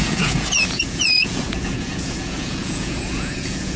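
Low steady rumble of a car creeping along a dirt road, heard from inside the cabin. About a second in, a dog in the car gives two or three short, high, squeaky whines of excitement.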